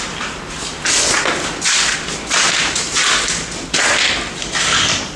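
Footsteps, a scuffing step roughly every two-thirds of a second, stopping shortly before the end.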